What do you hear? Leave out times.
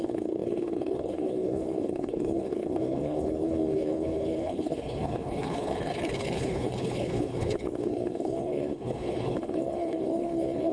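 1986 Honda ATC 250R three-wheeler's single-cylinder two-stroke engine under way, revving up and dropping back over and over as it accelerates and shifts.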